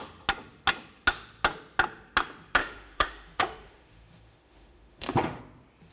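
Small hammer tapping on the brake assembly about eleven times in a steady rhythm of roughly three blows a second, knocking the second front brake pad loose. About a second after the tapping stops comes one short, rougher clatter.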